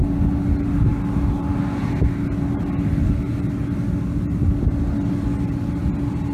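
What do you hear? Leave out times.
John Deere combine harvesting wheat: a steady drone of its engine and threshing machinery with one constant hum.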